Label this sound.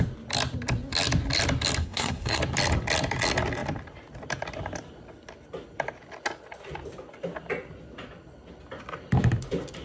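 ratchet wrench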